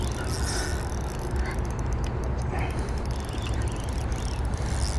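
Spinning reel being wound in steadily against a hooked fish, over a steady low rumble.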